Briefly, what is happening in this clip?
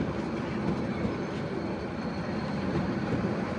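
Bangladesh Railway intercity passenger coaches rolling past at speed: a steady rumble of steel wheels on the rails, with small knocks scattered through it.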